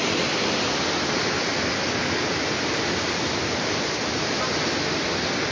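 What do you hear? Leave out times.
Small waterfall pouring over rock ledges into a pool and running on down a rocky stream: a steady rush of water.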